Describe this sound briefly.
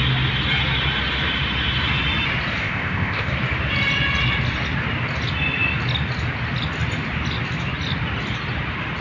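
Outdoor park ambience: a steady rushing background noise with small birds chirping.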